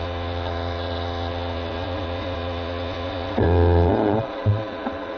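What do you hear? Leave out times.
Miked electric guitar amplifier on a distortion channel giving off a steady mains hum and buzz with no note played. This is the idle noise that a noise gate is meant to cut.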